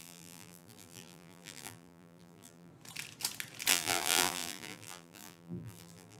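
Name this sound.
card pack wrapper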